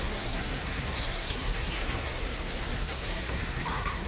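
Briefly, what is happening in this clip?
Woodland birds chirping and singing.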